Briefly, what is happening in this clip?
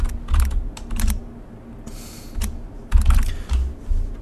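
Typing on a computer keyboard: slow, uneven keystrokes, each a sharp click with a dull thud as the key bottoms out, a word being typed letter by letter.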